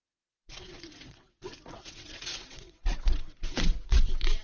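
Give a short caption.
A foil trading-card pack wrapper being torn open and crinkled by hand.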